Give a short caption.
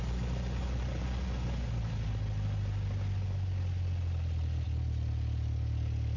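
Cessna 172's piston engine and propeller running at high power, heard loud from inside the cockpit during the takeoff roll.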